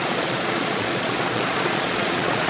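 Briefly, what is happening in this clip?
Steady rushing of a shallow mountain river running over rocks in a riffle.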